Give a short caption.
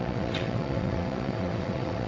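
Steady mechanical hum with a constant tone from a laser engraving machine's running equipment, with three light wooden clacks as engraved wood slices are stacked by hand.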